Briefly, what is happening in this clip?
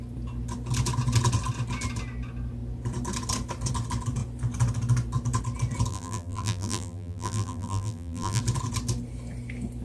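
Typing on a computer keyboard: runs of rapid keystrokes broken by short pauses, over a steady low hum.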